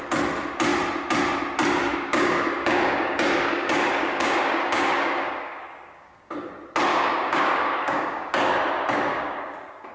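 Hammer blows on heavy timber, about two a second, each strike ringing briefly. The blows stop for a moment a little past halfway, a second shorter run follows, and one last blow lands near the end.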